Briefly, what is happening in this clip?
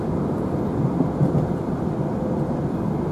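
Inside a Queensland Rail NGR electric multiple unit in motion: steady running noise, a rumble and rush.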